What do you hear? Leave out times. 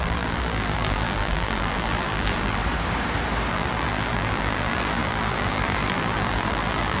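Steady outdoor background noise: an even hiss with a low rumble underneath, unchanging throughout.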